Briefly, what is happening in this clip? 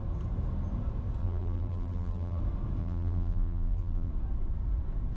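Car driving through city traffic.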